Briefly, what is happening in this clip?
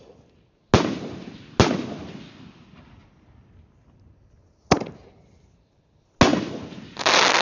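Super 7 High Velocity 7-inch canister firework shells going off: seven sharp booms, irregularly spaced and each with a fading echo.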